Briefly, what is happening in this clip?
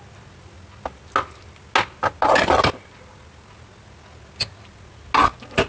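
Metal spoons clinking and scraping against a frying pan and a metal baking tray while scooping minced chicken filling: a few sharp clicks.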